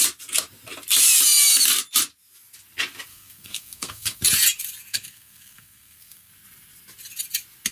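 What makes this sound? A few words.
drill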